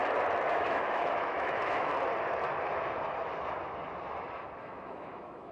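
Jet aircraft engines, a loud rushing noise that fades from about halfway through as the plane moves away, the higher pitches dying first.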